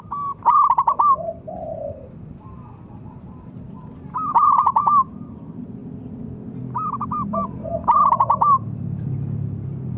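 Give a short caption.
Zebra dove (perkutut) cooing.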